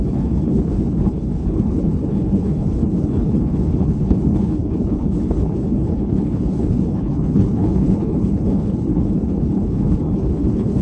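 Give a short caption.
Steady low roar inside the cabin of a Boeing 737-500 in flight, the engine and airflow noise of its CFM56-3 turbofans heard from a window seat over the wing. It is a deep, even rumble with no change in pitch or level.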